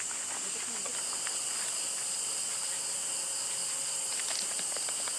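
Steady, high-pitched chorus of night insects, with scattered faint clicks and one sharper tick about four and a half seconds in.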